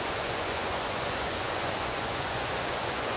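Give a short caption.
Steady, even rushing hiss, like rushing water or static, holding at one level with no change.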